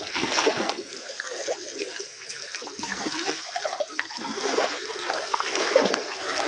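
Water splashing and sloshing irregularly around the legs of a man wading in shallow river water as he hauls in a cast net.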